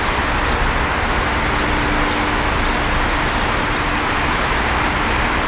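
Steady background hiss and low rumble with a faint constant hum, the ambience of an empty concrete parking garage.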